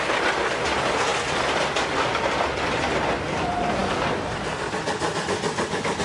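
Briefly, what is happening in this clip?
A full-size train of vintage passenger coaches rolling past, its wheels clattering over the rail joints in a dense, steady din.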